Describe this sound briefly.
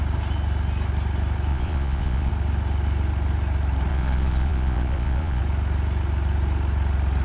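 Tractor diesel engine running at a low, steady idle.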